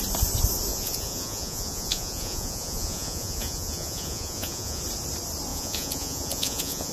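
Steady high-pitched insect buzzing from the dry scrub, with footsteps on a stony dirt trail and a few heavier thumps in the first second.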